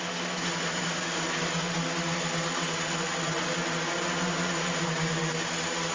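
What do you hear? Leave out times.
Multirotor camera drone flying, its electric motors and propellers making a steady, loud buzz with a stack of tones whose pitch wavers slightly as it manoeuvres.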